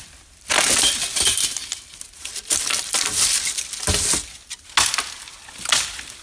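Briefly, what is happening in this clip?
A hand saw cutting through a fallen pine limb in runs of quick back-and-forth strokes, stopping briefly between runs.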